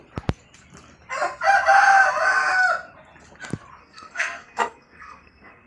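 A rooster crows once, a steady call lasting about a second and a half, among shorter clucks from a flock of white broiler chickens. A sharp click comes shortly before the crow and another shortly after it.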